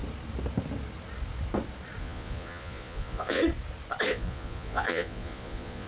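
Three short, sharp coughs, under a second apart, about halfway through; two fainter, similar short sounds come earlier.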